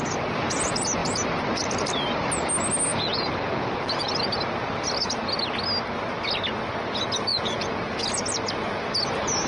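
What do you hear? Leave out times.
European robin singing: a long run of short, high, thin warbling phrases and trills with brief pauses between them, over a steady background rush.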